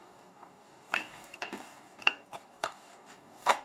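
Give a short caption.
Wooden rolling pin rolling roti dough thin on a bamboo cutting board: a run of sharp, irregular knocks and clacks as the pin and board strike, with short pauses between strokes.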